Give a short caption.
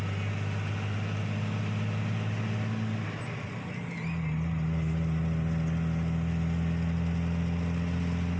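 Truck's diesel engine running under way, heard from inside the cab.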